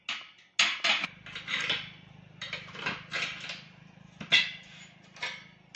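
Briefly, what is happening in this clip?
A hammer strikes steel a dozen or so times, each blow sharp and briefly ringing, as a sliding bolt latch is tapped into line on a steel gate frame.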